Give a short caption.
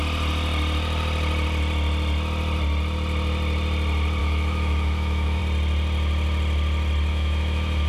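2011 Triumph Street Triple 675's inline three-cylinder engine idling steadily.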